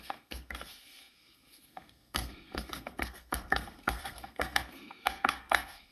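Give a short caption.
Pen writing on paper close to the microphone: a run of quick, short strokes.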